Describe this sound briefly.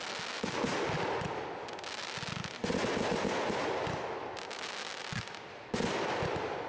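Fireworks display: aerial shells and comets launching and bursting in rapid succession. There is a dense, unbroken clatter of reports.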